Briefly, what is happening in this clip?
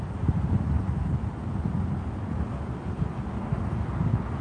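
Outdoor roadside ambience: a steady low rumble of wind on the microphone and passing street traffic.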